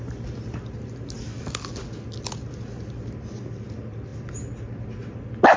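A small dog gnawing a frozen raw chicken foot, with a few faint crunches, then one loud, short sound near the end.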